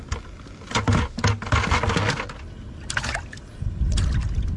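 A crappie dropped into a bucket of water, splashing and knocking against the sides in a quick cluster, with a few smaller splashes after.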